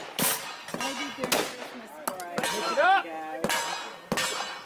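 Shotgun shots fired in quick succession, about five sharp reports roughly a second apart, with metallic clangs as steel knockdown targets are hit.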